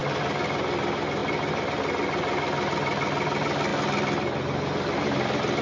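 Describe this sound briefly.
Large farm tractor's diesel engine running steadily under load.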